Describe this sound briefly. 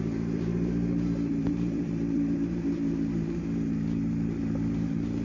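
Honda CBF600's inline-four engine idling steadily.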